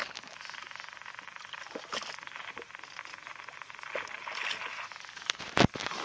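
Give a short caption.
Sea water lapping and splashing against a small boat's hull.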